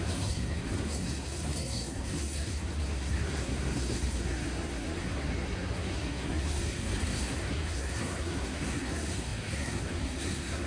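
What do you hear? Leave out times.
Freight train's hopper and gondola cars rolling past close by: a steady, loud rumble of steel wheels on rail, with scattered clicks from the wheels and rail joints.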